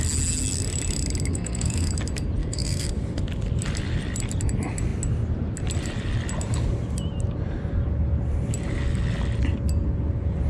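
Spinning reel's drag clicking in irregular runs as a hooked largemouth bass pulls line against it, along with the reel being wound.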